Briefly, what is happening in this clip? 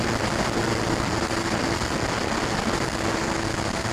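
Electric motor and propeller of a FlyZone Cessna 182 RC model plane in flight, heard from a camera on board, with rushing wind over the microphone.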